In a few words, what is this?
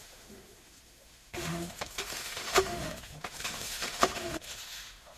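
water splashing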